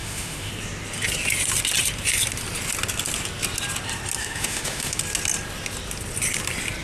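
Hands handling and routing thin insulated wires inside a plastic air cooler housing: light irregular rustling with small scattered clicks.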